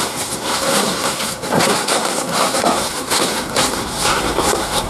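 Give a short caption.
Handling noise of an inflated nylon hiking pad being pushed under a mesh seat net: irregular rustling and crinkling with scattered scratches, clicks and taps.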